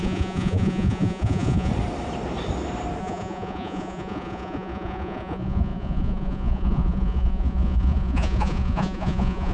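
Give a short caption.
Electric trains running slowly through a tight curve, with a steady rumble of wheels and running gear.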